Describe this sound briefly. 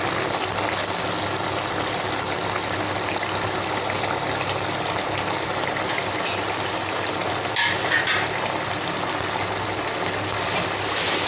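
Mushroom pepper gravy sizzling steadily in a pan.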